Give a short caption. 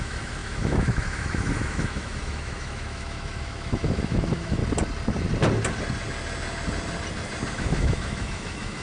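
Military cargo truck's engine running as the truck moves, heard from the cab close to the upright exhaust stack.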